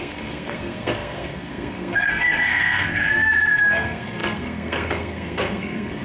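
A rooster crowing once: one drawn-out call of about two seconds, starting about two seconds in. A few light clicks are heard around it.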